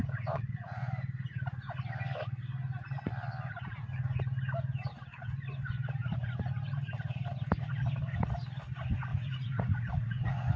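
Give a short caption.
A flock of young grey francolins giving many short, overlapping calls, over a steady low hum.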